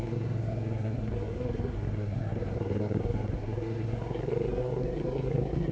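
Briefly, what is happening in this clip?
2019 Yamaha MT-07's parallel-twin engine running through a drilled-out exhaust at low speed in traffic, its pitch rising and falling as the throttle is opened and closed.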